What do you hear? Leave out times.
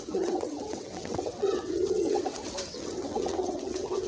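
Many domestic pigeons cooing continuously in overlapping, wavering calls.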